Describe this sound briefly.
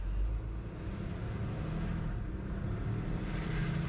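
Tow truck engine running under way, with road noise.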